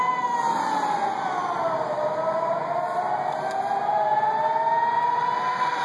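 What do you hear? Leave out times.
Civil-defence warning sirens wailing slowly up and down, sounding a rocket alert.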